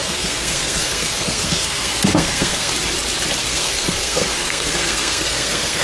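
Scrambled eggs sizzling softly in a hot skillet while being stirred and pushed around with a silicone spatula. A brief hum of a voice is heard about one and a half seconds in.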